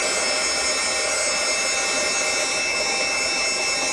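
Embossing heat tool running steadily, its small blower motor giving an even whir of air with a few steady high whining tones, as it blows hot air to melt embossing powder.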